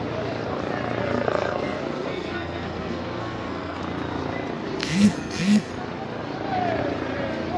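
Street crowd ambience with a helicopter overhead, a steady low rumble under scattered voices. About two-thirds of the way through, a man gives two short, loud shouts in quick succession.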